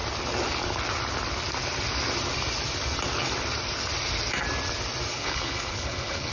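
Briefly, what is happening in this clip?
Chicken pieces sizzling and bubbling in masala gravy in a pan on a high flame, stirred with a steel spoon that clicks against the pan a few times.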